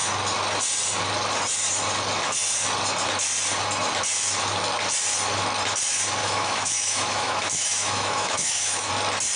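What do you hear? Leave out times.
Automatic band saw blade sharpening machine grinding a sawmill band saw blade.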